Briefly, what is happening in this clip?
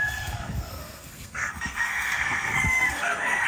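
Young gamecock stags crowing repeatedly, several birds overlapping one another, with clucking in between.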